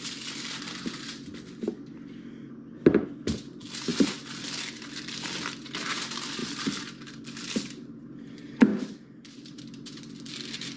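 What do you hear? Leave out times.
Aluminium foil crinkling and rustling as hands work at a foil-lined pan, in several long stretches, with a few sharp knocks and a steady low hum underneath.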